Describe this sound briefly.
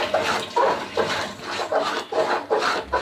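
A metal spoon stirring and scraping wet rice and lentils in an aluminium pot, a run of irregular scrapes and squelches. The khichuri is nearly done, its water almost cooked off, and it is kept moving so it does not stick to the bottom.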